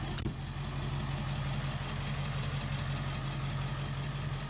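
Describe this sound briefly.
Converted ambulance truck's engine idling steadily.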